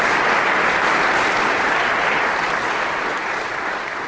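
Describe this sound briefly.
Audience applauding.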